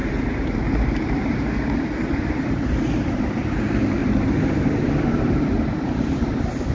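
Light-rail tram rolling slowly into the station, a steady low rumble of its motors and wheels on the rails.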